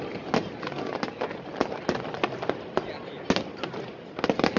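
Aerial fireworks display: shells bursting overhead in a string of sharp, irregularly spaced bangs, the loudest about three and a half seconds in and a quick cluster of bangs near the end.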